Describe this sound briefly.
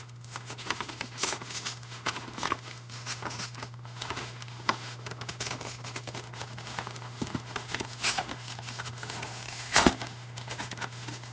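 Cardboard and paper packaging being pulled apart and torn off a toy playset by hand: irregular crinkling and tearing with a few sharper snaps.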